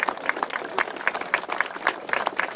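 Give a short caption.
A small crowd applauding, with individual hand claps heard distinctly in a dense, irregular patter.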